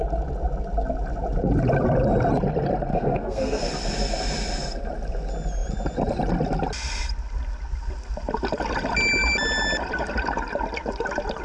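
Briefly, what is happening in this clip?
Muffled underwater sound through a camera housing: a constant low rumble, with splashing knocks and clicks as the camera goes under.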